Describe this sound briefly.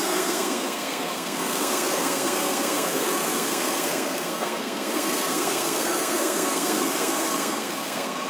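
Wide-format flex banner printer running.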